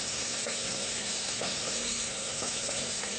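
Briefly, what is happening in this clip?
Stevens Model Dockyard brass model horizontal engine running with a steady hiss, with faint irregular ticks from its moving parts.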